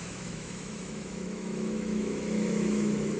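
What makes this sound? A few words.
vehicle engine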